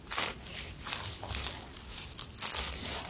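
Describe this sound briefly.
Dry grass stems being pulled apart and split by fingers.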